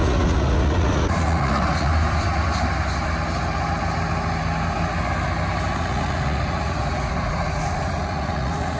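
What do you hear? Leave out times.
Massey Ferguson tractors' diesel engines running hard under load, pulling a heavily loaded sugarcane trolley.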